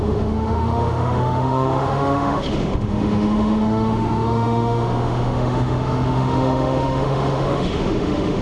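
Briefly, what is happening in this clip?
Turbocharged 13B rotary engine of a 1972 Mazda RX2, heard from inside the cabin at full throttle on a quarter-mile drag run.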